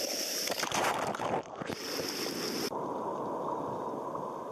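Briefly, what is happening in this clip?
Sea water sloshing and gurgling around a camera held at the surface in the surf.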